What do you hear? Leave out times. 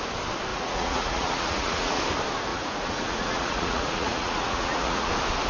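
Small sea waves breaking and washing up a sandy shore in a steady, continuous surf noise.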